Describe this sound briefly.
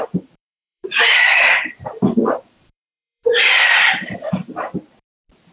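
A person breathing hard from exertion during a workout.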